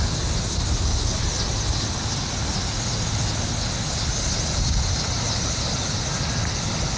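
Steady outdoor background noise: a low rumble with a constant high hiss over it, and no distinct events.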